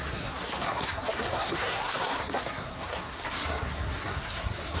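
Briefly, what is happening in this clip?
Seaside ambience by the Mediterranean: wind rumbling on the microphone, with faint sea sounds behind it.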